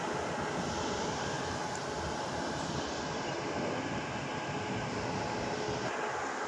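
Steady mechanical drone with a faint even hum from water treatment plant machinery, the turning clarifier gear and moving water, unchanging throughout.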